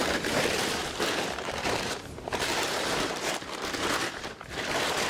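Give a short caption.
Plastic wrapping of a compressed clothing bale crinkling and crackling as it is cut and torn open.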